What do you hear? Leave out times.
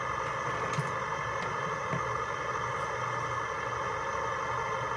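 Sound module in a ScaleTrains HO-scale CIMC 53-foot refrigerated container playing the recorded sound of a reefer refrigeration unit running, through the model's small speaker.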